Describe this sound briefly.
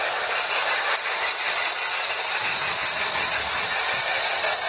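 Toy steam train running on three-rail track, with the Sound-O-Power board in its Marx 2731 tender giving a steady hissing steam sound.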